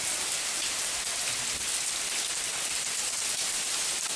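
Heavy rain falling steadily onto trees and a flooded dirt yard: an even hiss dotted with many small sharp drop ticks.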